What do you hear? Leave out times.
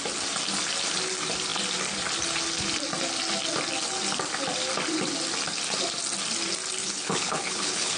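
Hot oil sizzling steadily around two split dried milkfish (daing na bangus) frying in a pan, with scattered sharp crackles and pops.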